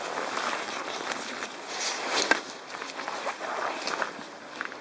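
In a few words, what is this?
footsteps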